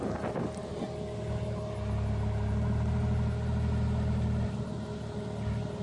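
Engine of an orange side-by-side utility vehicle running at low speed as it drives slowly over grass, a steady low hum that grows louder about one and a half seconds in and eases off near the end. A few knocks sound in the first second.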